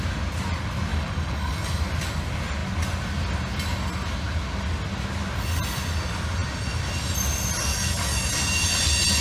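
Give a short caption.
Freight train of covered grain hopper cars rolling by with a steady low rumble of wheels on rail.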